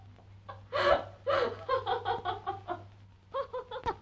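People snickering and laughing in runs of short ha-ha pulses, one run about a second in and another near the end.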